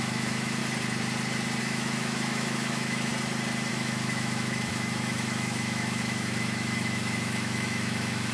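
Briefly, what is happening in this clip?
Motor-driven, mincer-type screw grinding mill running steadily under load as it grinds fried peanuts and chillies into pecel sauce paste: a steady machine drone with a thin whine above it.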